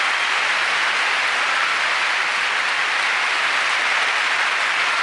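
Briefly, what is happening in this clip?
Concert audience applauding.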